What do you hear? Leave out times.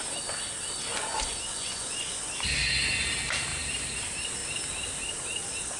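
Mantella madagascariensis frogs calling.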